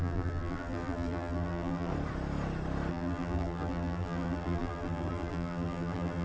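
Royal Enfield Meteor 350's single-cylinder four-stroke engine pulling under heavy throttle in first gear up a steep dirt climb, running at steady revs under load.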